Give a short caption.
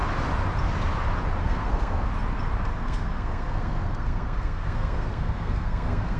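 Steady city street traffic, cars running past with a low rumble.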